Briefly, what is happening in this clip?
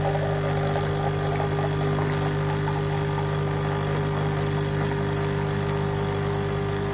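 A Nescafé Dolce Gusto Mini Me capsule machine's pump runs steadily with a low hum, forcing hot water through a milk capsule to dispense frothed milk into a glass.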